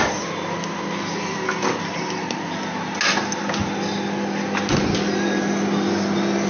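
Microwave oven humming steadily while heating a mug of milk for cocoa. A few clicks and knocks sound over the hum, the sharpest about three seconds in.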